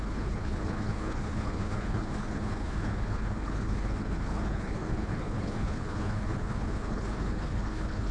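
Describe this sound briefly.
Hughes 269B light helicopter in steady flight.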